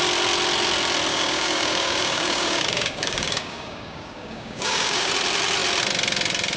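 Pneumatic power tool on a bus assembly line, running in three bursts with a fast rattle: a long one of about three seconds, a short half-second one, then about two seconds more.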